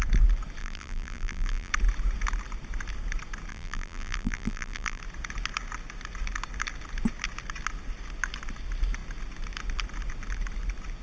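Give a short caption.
Mountain bike riding over a wet, muddy dirt track: tyre noise on the wet ground with a steady low rumble, and frequent clicks and rattles from the bike over the bumps.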